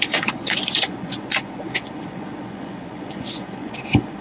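Trading cards being handled, slid and flicked through by hand: a few short, soft rustles in the first second and a half, then near silence with one faint tap near the end.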